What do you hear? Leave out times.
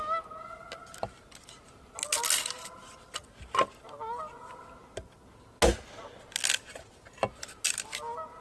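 Geese honking in repeated calls, mixed with loud, sharp knocks and cracks at irregular intervals.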